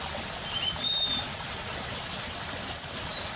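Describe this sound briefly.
Slaty-backed nightingale-thrush singing.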